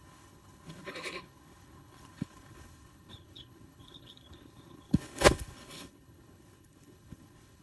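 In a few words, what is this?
sheep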